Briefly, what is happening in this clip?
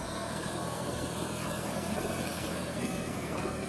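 Engine of a double-cabin pickup truck running as it drives through a shallow river, with water splashing around its wheels over the steady rush of the flowing water.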